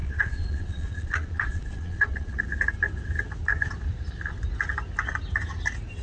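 Light, irregular clicking and scraping of a new spin-on oil filter being turned onto its threaded mount by hand.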